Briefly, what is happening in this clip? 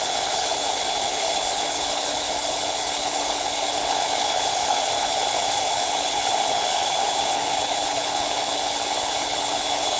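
Battery-powered IML resistance microdrill running with a steady whine as its needle-thin bit is reversed and drawn back out of the timber.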